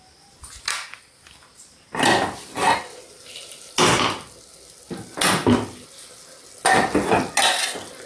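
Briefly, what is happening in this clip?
Metal clanks and knocks of an aluminium pressure cooker's lid being handled and taken off.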